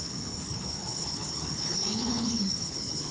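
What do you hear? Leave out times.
Baby Widow Maker quadcopter's four 1400kv brushless motors and propellers buzzing in flight, growing louder as it comes in close.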